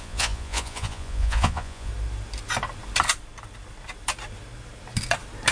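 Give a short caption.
Irregular plastic clicks and snaps as the plastic housing of a MikroTik SXT Lite 5 outdoor wireless unit is pried apart with a pry tool and its circuit board is handled, some clicks coming in quick clusters.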